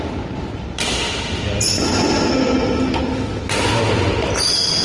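Badminton racket striking a shuttlecock during a rally: two sharp hits, one about a second in and another near the four-second mark.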